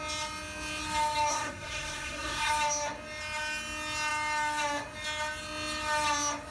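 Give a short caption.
Dovetailing machine cutting dovetails in a board end. Two sharp clacks come first.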